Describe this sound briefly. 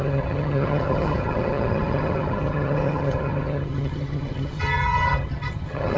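Steady drone of a Mercedes-Benz city bus underway, heard from inside, with a constant hum.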